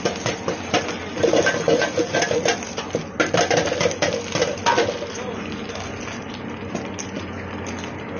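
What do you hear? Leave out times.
Steel ladle scraping and clanking against a wok as fried rice is stirred, with ringing metal strikes.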